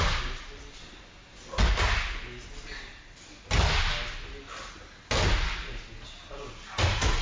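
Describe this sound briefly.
Back breakfalls on gym mats.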